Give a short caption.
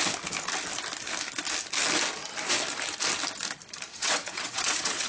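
Clear plastic bag crinkling as it is handled, with loose LEGO bricks and plates clicking and rattling against each other inside.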